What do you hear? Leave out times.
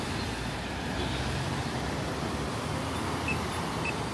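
Steady city street traffic noise from a multi-lane road, with cars passing now and then.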